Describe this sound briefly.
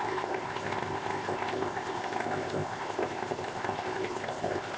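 Shallow rocky stream trickling and gurgling over stones in a steady, unbroken babble.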